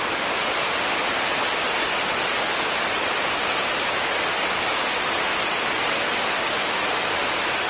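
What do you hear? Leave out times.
Intense, constant rain falling on the leaves of mango and papaya trees: a steady, even hiss with no single drops standing out.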